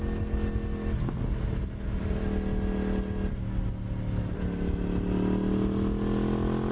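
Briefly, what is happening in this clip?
Yamaha MT-10's crossplane inline-four exhaust through an Akrapovic slip-on and decat midpipe, on the move.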